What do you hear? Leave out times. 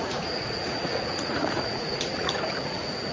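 Outdoor ambience with a steady high-pitched insect drone in two tones.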